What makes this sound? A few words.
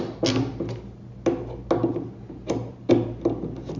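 screwdriver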